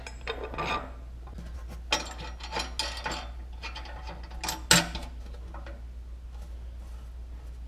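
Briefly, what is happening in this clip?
Metal clinking, knocking and scraping as lathe-turned alignment discs and a 5/8 threaded rod with nuts and washers are fitted by hand into the bearing bore of a cast-iron tractor rear end housing. The sharp clinks come scattered.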